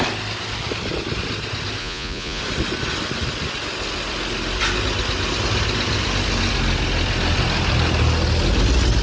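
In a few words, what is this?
truck engine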